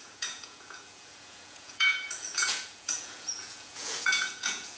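Sharp metallic clinks and knocks, each with a brief ring, about half a dozen spread unevenly, as an old Douglas metal shaper's drive is turned over by hand at its flywheel.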